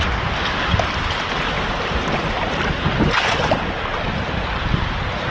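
Shallow sea water sloshing and wind on the microphone, with two brief splashes, one just after the start and one past the middle, as a sand scoop is worked in the water to dig out a target.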